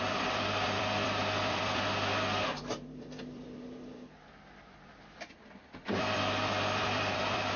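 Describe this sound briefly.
Metal lathe running steadily while turning a small brass part, a motor and gear hum with a whine.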